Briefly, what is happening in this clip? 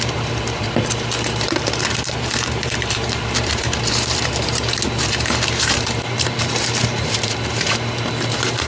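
Plastic cling film crinkling and crackling as it is pulled and pressed tightly around a bagel sandwich.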